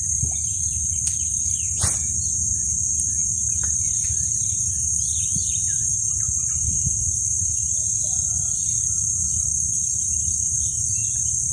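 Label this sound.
insects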